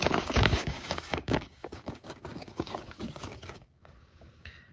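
Folded paper instruction manual being unfolded by hand, with crisp paper rustling and crackling that is loudest in the first couple of seconds, then fades to a few soft rustles and near quiet about four seconds in.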